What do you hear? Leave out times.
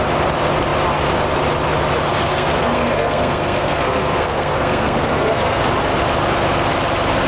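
A ferry's engine running steadily, a low, even drone, with voices talking in the background.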